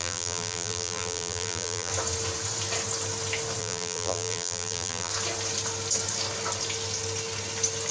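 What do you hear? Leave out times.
Papri dough squares deep-frying in hot oil: a steady sizzle, with a few light clicks.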